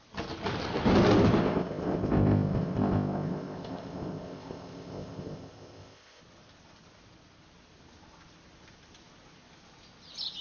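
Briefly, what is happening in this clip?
Steady rain falling.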